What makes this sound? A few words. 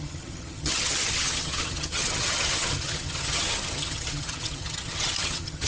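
rustling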